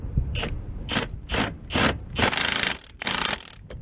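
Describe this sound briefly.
Socket ratchet on a long extension bar clicking in short bursts of strokes with pauses between, turning a bolt.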